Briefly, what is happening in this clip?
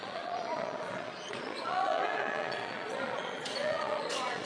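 Basketball game in a gymnasium: the ball bouncing on the hardwood floor amid indistinct voices of players and spectators, echoing around the large hall.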